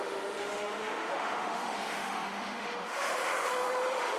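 Several track cars' engines running at speed, with a Porsche 997 GT2 RS's twin-turbo flat-six accelerating past. The sound grows louder about three seconds in as the car comes close.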